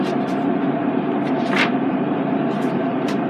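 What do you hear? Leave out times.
Steady machine hum carrying a couple of constant tones, with a few brief rustles and clicks over it.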